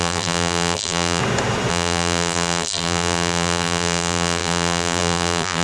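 Small hard-plastic clicks as a 3D-printed headset hinge and its pins are worked into place with a screwdriver: two sharp clicks about two seconds apart, a few faint ticks and a softer click near the end, over a steady background hiss.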